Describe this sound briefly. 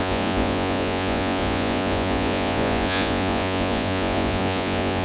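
Heavy rain pouring steadily, an even, constant hiss, with two short clicks.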